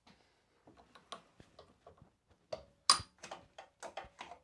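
A run of irregular metallic clicks and knocks from hands working the vise and handles of a milling machine, with one sharp clank about three seconds in that rings briefly.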